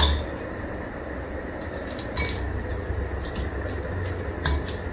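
Small clicks and taps from raw shrimp being peeled by hand over glass bowls: the sharpest comes just after the start, with lighter ones about two and a half and four and a half seconds in, over a faint steady hum.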